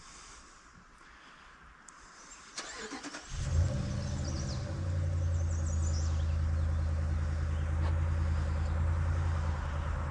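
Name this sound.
truck engine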